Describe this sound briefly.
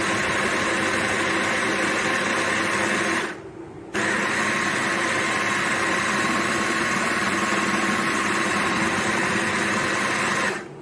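Moulinex hand-blender motor on a chopper bowl, running steadily as its blade chops raw mutton mince with bread, onion and spices into kofta mixture.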